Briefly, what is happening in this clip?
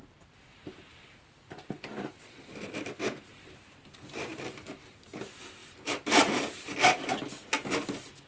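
Cardboard box being opened by hand.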